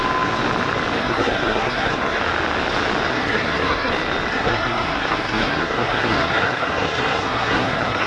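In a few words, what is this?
freight train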